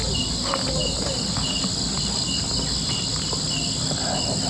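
Night chorus of crickets and other insects: a steady high trill with a shorter chirp repeating about one and a half times a second.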